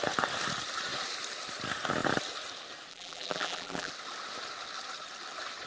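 Fast-flowing floodwater rushing and swirling around people wading waist-deep, with a few splashes and sloshes as they push through it.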